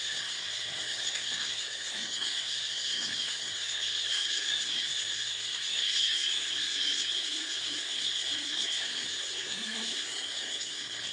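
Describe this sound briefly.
Steady chirring of night insects in a high, continuous chorus.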